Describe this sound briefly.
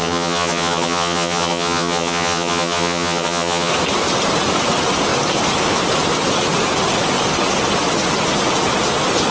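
Steady rain falling, an even hiss of many fine drop splashes that neither builds nor fades.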